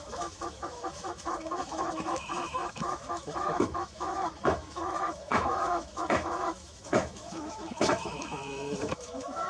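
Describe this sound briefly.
A flock of chickens clucking and calling as they forage, with many sharp clicks throughout.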